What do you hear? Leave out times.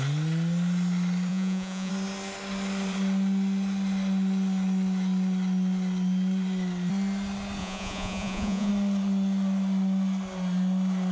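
Electric sander, its pad fitted with rubber and a cloth, buffing sticky vinyl-adhesive residue off a caravan's side panel.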